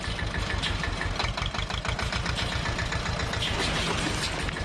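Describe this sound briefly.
SAME tractor's diesel engine running steadily, heard from the driver's seat, with an even, rapid low firing pulse.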